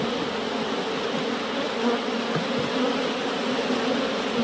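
Many honeybees buzzing together, a steady, dense hum of wings with many wavering tones.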